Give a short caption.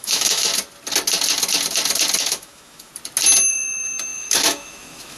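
Keys of a 1949 Remington portable manual typewriter clacking in quick runs, with short pauses between bursts.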